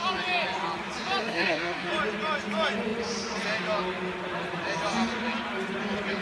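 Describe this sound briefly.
Indistinct voices talking and calling in a near-empty football stadium, over a steady low hum.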